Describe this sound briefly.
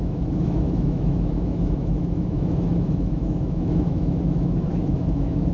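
Steady cabin noise inside a Boeing 737-900 during descent, heard from a window seat over the wing. The CFM56-7B engines and the airflow make a low, even rumble with a steady hum.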